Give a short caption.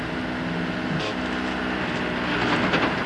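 A crane's engine running steadily as it hoists a car, a low, even mechanical drone.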